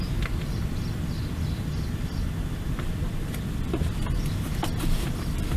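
Low steady rumble inside a parked car's cabin, with a short rustle near the start and a few light handling clicks as a phone in its case is taken out and held, the sharpest click about four and a half seconds in.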